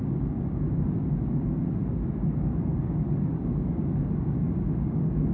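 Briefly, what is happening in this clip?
Boeing 737-800 cabin noise in flight: the steady, low rushing rumble of engines and airflow heard inside the fuselage from a window seat.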